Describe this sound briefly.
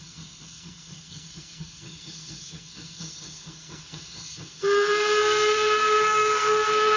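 Steam locomotive whistle, SJ 1916, blowing one long blast for a level crossing as the train approaches.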